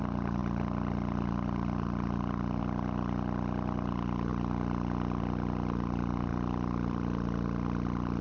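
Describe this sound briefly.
BMW 335i's twin-turbo N54 inline-six, with its mufflers and resonators deleted, idling steadily just after a cold start.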